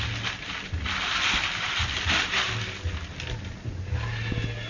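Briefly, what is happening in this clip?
Thin plastic shopping bag rustling and crinkling in several bursts as a cat noses and paws at it.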